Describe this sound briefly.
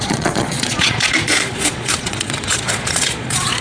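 Handling noises: a string of light clicks, taps and rustles as a new spin-on oil filter and a plastic oil bottle are picked up, wiped with a cloth rag and set down on a sheet-metal tray.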